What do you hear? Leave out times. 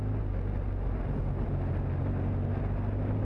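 BMW R1200GS Adventure's boxer twin engine pulling the motorcycle along a gravel road, its revs rising and falling through the run. A steady rushing noise runs beneath it.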